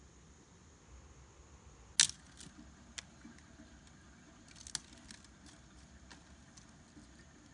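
Dry sticks and twigs clicking and snapping as they are handled and laid on a wood fire being lit. A sharp snap comes about two seconds in and another about four and a half seconds in, with fainter ticks between.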